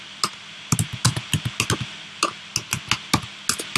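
Computer keyboard keys clicking in quick, irregular runs of keystrokes as code is typed.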